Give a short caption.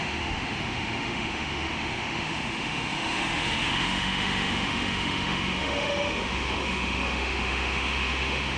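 Road traffic going round a hairpin bend: light diesel trucks and motorcycles passing, with steady engine and tyre noise.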